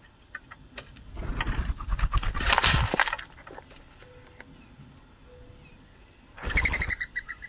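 White-winged doves' wings flapping at a box feeder: a long run of loud wingbeats about a second in, and a shorter one near the end. A few short high chirps follow the second one.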